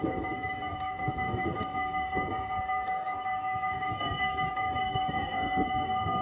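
Tram standing at a stop, giving off a steady whine of several fixed pitches over a low, uneven rumble.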